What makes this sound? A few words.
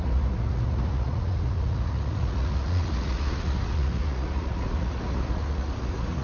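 road traffic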